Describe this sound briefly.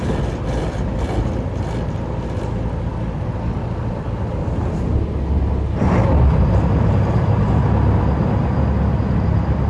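Vintage work boat's inboard engine running as the boat is manoeuvred away from the dock.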